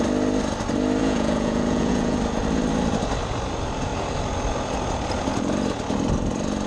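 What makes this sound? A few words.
dirt bike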